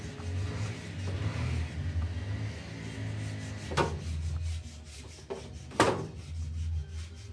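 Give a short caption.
Apples being lifted out of a refrigerator vegetable drawer and put into a plastic basket: rubbing and scraping of fruit and hands on plastic, with about ten sharp knocks of apples against the plastic basket and drawer, over a low hum.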